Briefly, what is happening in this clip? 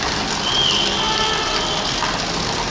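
Water from an overflowing overhead tank pouring and splashing onto a concrete rooftop: a steady rushing hiss.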